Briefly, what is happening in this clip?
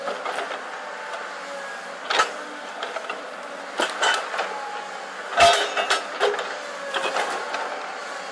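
Excavator engine running steadily while its hydraulic splitting cleaver drives into log rounds.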